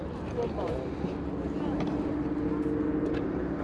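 Background voices of an outdoor market crowd, with a steady mechanical hum, like an engine running, that comes in about half a second in.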